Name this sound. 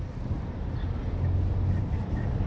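ambient noise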